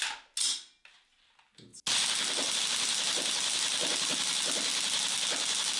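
CBB airsoft rifle, an AR-15-style gun with a hybrid operating system, firing a single full-auto burst: a rapid, even string of shots that starts abruptly about one and a half seconds in, runs for about five seconds and cuts off sharply.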